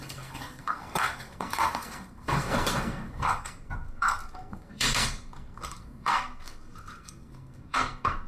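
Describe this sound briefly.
Trading cards and hard clear plastic card cases being handled on a counter: scattered sharp plastic clicks and knocks.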